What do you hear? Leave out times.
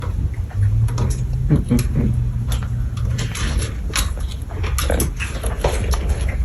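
Amazon parrot eating pomegranate close to the microphone: irregular soft clicks and cracks of its beak working the seeds, with a low rumble underneath.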